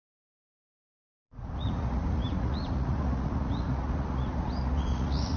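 Silence for about a second and a half, then outdoor ambience fades in: a steady low rush with small birds chirping, scattered short chirps and a few louder ones near the end.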